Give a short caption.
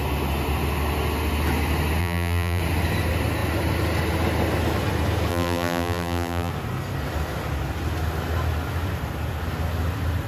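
Heavy trucks' diesel engines running at low speed in a steady low hum.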